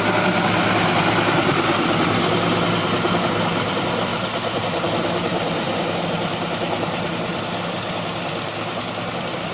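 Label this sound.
tractor engine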